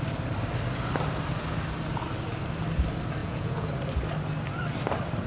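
A steady low engine hum, with a few short dull thumps about three and four seconds in.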